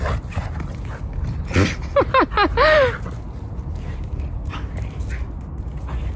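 Australian Shepherds at rough play, one dog letting out a quick run of four or five high yips about two seconds in, followed by a short whine that rises and falls.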